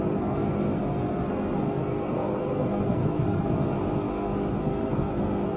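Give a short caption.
BMW G 310 R (2021) single-cylinder engine through its stock exhaust, heard onboard while cruising at a steady speed.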